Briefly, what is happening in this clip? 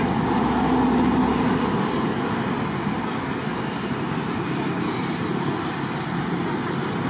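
Outdoor background noise of indistinct voices mixed with a steady hum of motor traffic.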